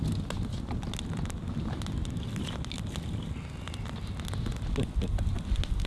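Wood campfire crackling, with frequent sharp irregular pops over a low rumble.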